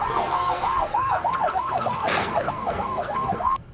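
Emergency-vehicle sirens in a fast yelp, the louder one sweeping up and down about three times a second, with a second siren higher in pitch. A short loud noise comes about two seconds in, and the sirens cut off suddenly near the end.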